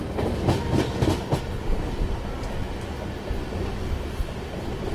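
Indian Railways sleeper coach running at speed, heard from its open doorway: a steady rumble of wheels on rails, with a quick run of clacks about half a second in as the wheels cross rail joints.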